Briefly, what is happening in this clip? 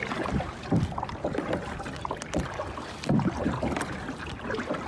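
Kayak paddling: a double-bladed paddle dipping and splashing in the water, with irregular sharp knocks against the plastic hull.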